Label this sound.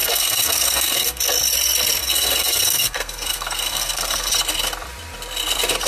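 scraping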